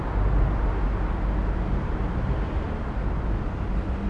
Zietenring, Wiesbaden, Deutschland - St. Elisabeth Kirche